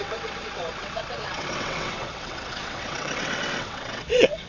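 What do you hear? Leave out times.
Car on a rough dirt track, with its running noise steady through most of the stretch.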